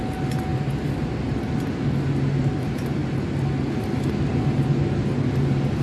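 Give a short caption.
A machine running with a steady low drone and a constant hum.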